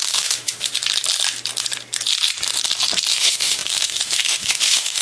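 Foil trading-card pack wrapper crinkling and crackling as hands pull it open and work the cards out.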